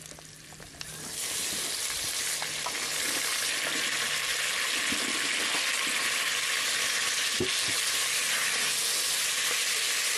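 Tomatoes and onions sizzling as they are sautéed in a stainless steel pot, stirred with a wooden spoon. The sizzle builds from about a second in, a single knock sounds partway through, and the sizzle cuts off suddenly near the end.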